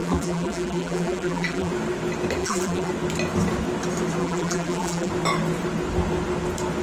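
Eating by hand from steel plates: fingers squishing and mixing rice and fish curry against the metal, with scattered short clicks and taps, the loudest a little under two and a half seconds in. A steady low hum runs underneath.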